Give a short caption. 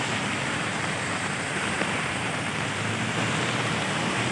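Steady rain falling on a wet street, with cars and a motorbike driving past on the wet road.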